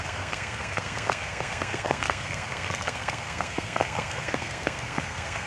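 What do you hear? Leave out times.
Steady rain falling on tree foliage, a dense, even spatter of many small drop hits.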